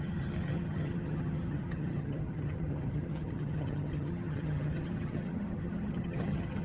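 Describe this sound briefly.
City traffic heard from a moving vehicle.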